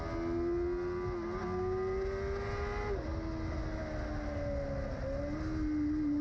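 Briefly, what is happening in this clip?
Yamaha R6 inline-four sportbike engine running under load on track, its pitch rising and falling gently with throttle and speed, over wind rush. The engine is firing on only three of its four cylinders.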